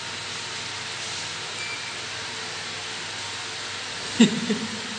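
Sugar pulverizer (grinding mill) running with a steady, even rushing noise. About four and a half seconds in, a brief loud voiced sound from a person cuts in.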